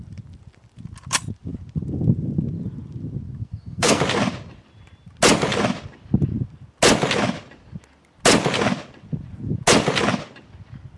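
Five semi-automatic shots from an SKS carbine in 7.62×39mm, about a second and a half apart, each followed by a short echo. A single sharp click comes a couple of seconds before the first shot.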